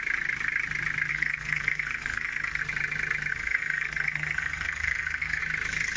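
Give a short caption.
Toyota 1HZ straight-six diesel engine running steadily.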